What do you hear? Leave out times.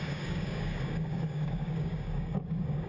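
2011 Subaru WRX's turbocharged flat-four engine pulling hard on a gravel rally course, its pitch rising and falling as the driver works the revs through the corners, over a steady rush of gravel and road noise.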